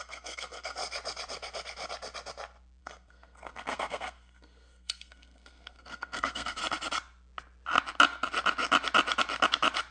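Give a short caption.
Hand abrading the narrow slots of an epoxy-coated wooden kayak backrest.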